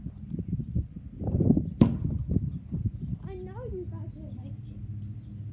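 A pitch thrown on a lawn: a rush of movement noise builds, then a single sharp smack about one and a half seconds in, probably the ball striking something.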